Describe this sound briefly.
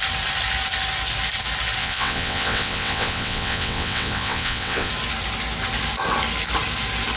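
Onions sizzling in oil in a frying pan as they are stir-fried.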